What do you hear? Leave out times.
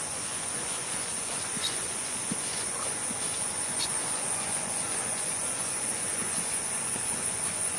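Steady high-pitched chorus of field insects, unchanging throughout.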